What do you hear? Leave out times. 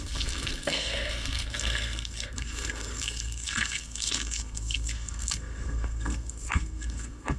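Scattered footsteps and crunching on rough ground, with several sharp knocks.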